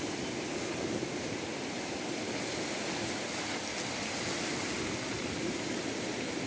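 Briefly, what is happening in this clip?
Sea surf breaking and churning over a pebble shore where a muddy, rain-swollen river runs into the sea: a continuous rush of water that swells and eases with the breakers.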